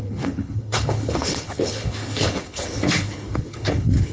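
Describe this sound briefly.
A string of sharp knocks and clunks close to the microphone over a steady low hum.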